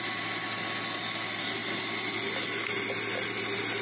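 Bosch kitchen machine's electric motor running steadily on low speed, driving the press attachment that juices red currants: an even hum with one short click near the middle.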